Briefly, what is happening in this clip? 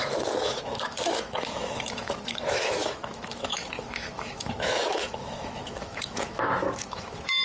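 Close-miked eating of sauce-braised beef bone marrow: wet chewing and lip smacks, with several louder bursts of sucking as the marrow is drawn from the bone.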